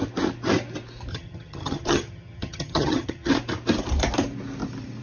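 Cardboard laptop box being opened: a box cutter slitting the tape, then the cardboard flaps and inner packing scraping and knocking as they are pulled out. A run of short, irregular clicks and scrapes, with one louder knock about two seconds in.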